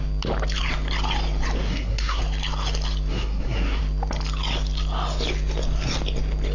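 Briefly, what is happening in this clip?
Close-miked crunching and chewing of ice frozen in a plastic water bottle, with many sharp bites and crackles.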